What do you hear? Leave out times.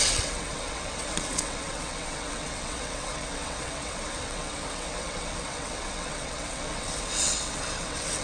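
Steady droning background noise.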